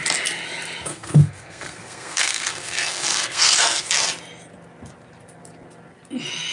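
Close handling noises: a sharp knock, then about two seconds of rubbing and rustling, then a fainter rub near the end.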